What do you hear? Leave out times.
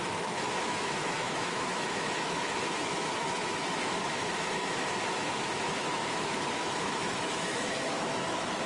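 Cabin noise of a Bell 206L4 LongRanger turbine helicopter in cruise: a steady rotor and engine drone with a constant high whine.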